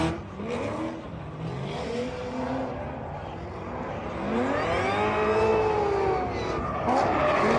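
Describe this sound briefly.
Two drift cars' V8 engines revving hard, their pitch rising and falling again and again as the cars slide in tandem with smoking tyres.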